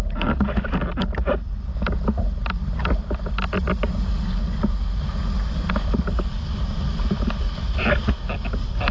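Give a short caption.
Wind buffeting a rig-mounted action camera's microphone as a windsurf board planes fast over chop, a heavy low rumble broken by many sharp slaps and splashes of water against the board.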